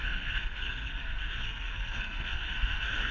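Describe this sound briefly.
Wind rushing over the microphone of a camera on a bicycle speeding downhill, with a low rumble underneath.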